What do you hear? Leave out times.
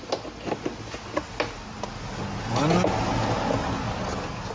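A Phillips screwdriver working screws out of the plastic battery-box cover: scattered light clicks and taps of the tool on screw and plastic.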